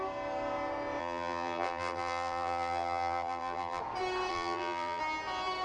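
Several truck air horns blaring together: long overlapping blasts at different pitches, some cutting in and out while others hold on.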